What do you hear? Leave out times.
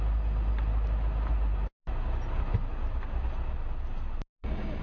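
Land Rover engines running in the mud.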